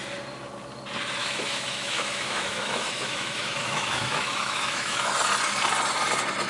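Felt-tip marker drawn along the edge of a long level across a sheet of paper: a steady rubbing of the tip on paper that starts about a second in and stops shortly before the end.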